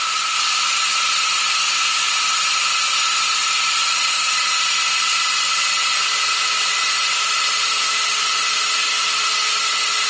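Milling machine running steadily: a constant, unchanging hiss with a steady whine through it.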